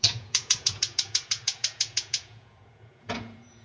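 Gas stove burner's igniter clicking rapidly, about six clicks a second for two seconds, then one more sharp click about three seconds in as the burner is lit under a steamer.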